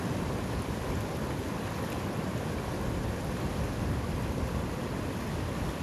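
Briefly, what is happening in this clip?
Rushing whitewater of a fast, swollen mountain river pouring over rocks in rapids: a steady, even noise.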